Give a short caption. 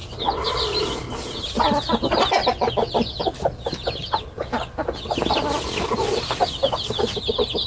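A brood of Cheonggye chicks peeping nonstop in quick, high chirps, with a hen clucking low now and then.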